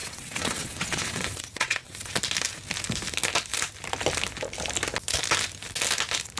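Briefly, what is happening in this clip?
Blocks of gym chalk being crushed, a continuous run of dry, crunchy cracks and crumbling with no pauses.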